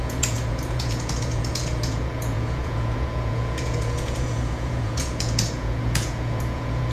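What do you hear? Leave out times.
Irregular bursts of computer keyboard typing, short clicks in quick clusters, over a steady low electrical hum.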